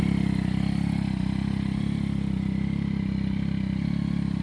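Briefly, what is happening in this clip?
Yamaha Tracer 9 GT's 890 cc inline three-cylinder engine idling steadily.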